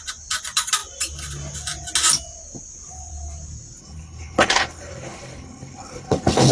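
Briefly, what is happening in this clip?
Light, scattered clicks and taps of a soldering iron and hand tools on an amplifier circuit board as a shorted MOSFET is desoldered, over a faint steady high-pitched whine.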